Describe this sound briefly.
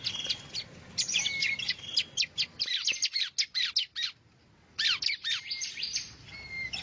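Prenjak songbird calling.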